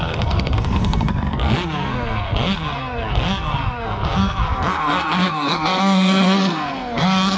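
Big-bore two-stroke gas engines of large-scale RC trucks revving up and down over and over, the pitch sweeping sharply up and falling back about once or twice a second. Toward the end a steadier engine note holds under the revs.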